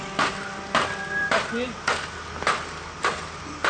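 Steady hammering on a building site: seven sharp, evenly spaced strikes, a little under two a second.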